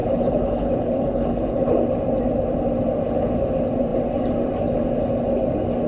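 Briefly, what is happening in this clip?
Steady underwater drone of a swimming pool picked up by a submerged camera.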